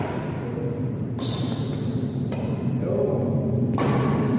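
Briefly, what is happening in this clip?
Badminton rally.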